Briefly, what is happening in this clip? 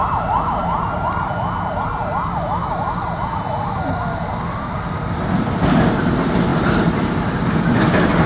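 Fire truck sirens.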